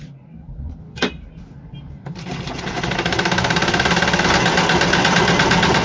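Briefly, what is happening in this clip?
Sewing machine stitching a hem along fabric.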